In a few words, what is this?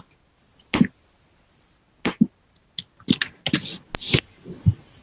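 computer clicks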